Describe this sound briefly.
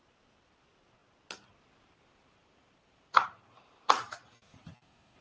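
A handful of short, sharp clicks in a quiet room.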